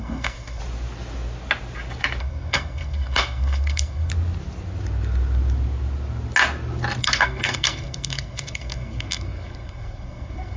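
Irregular small hard clicks and taps of rechargeable batteries and their plastic charging-cable plugs being handled and knocked together in the hand. The sharpest knocks come about three and about six and a half seconds in, the second followed by a quick run of lighter clicks.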